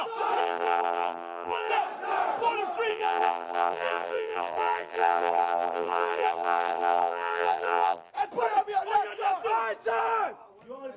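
Drill instructors yelling commands over one another while recruits shout back, a dense din of overlapping male voices. It drops off suddenly near the end, leaving quieter talk.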